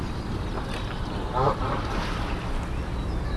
Taplow. Bridge over the Thames. - Taplow. Bridge over the Thames
Rowers on the River Thames passing under the railway bridge (The brick bridge was designed by Isambard Kingdom Brunel and is commonly referred to as 'The Sounding Arch' due to its' distinctive echo).